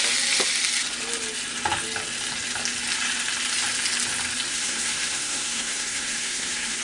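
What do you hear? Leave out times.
Split hot dogs sizzling in a nonstick frying pan, with a plastic spatula scraping and tapping a couple of times as they are turned and lifted out.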